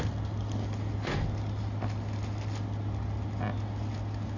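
Yellow slime being squeezed and stretched by hand, giving a few short wet pops, the loudest about a second in, over a steady low hum.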